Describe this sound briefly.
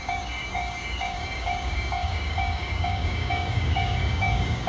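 Japanese level-crossing warning bells ring steadily as a Keihin-Tohoku Line E233-series electric commuter train approaches.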